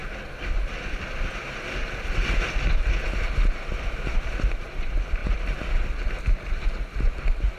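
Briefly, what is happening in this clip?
Mountain bike descending a rough dirt track: tyres rolling over dirt and the bike rattling and knocking over constant bumps, with wind buffeting the microphone.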